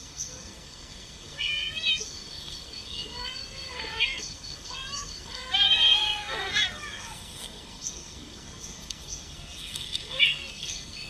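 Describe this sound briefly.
Kittens mewing again and again: many short, high-pitched mews, some in quick runs.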